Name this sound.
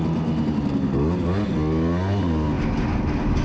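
moped engine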